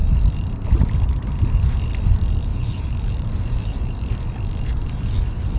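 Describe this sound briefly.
Wind buffeting the microphone, a low, uneven rumble, under a steady high hiss.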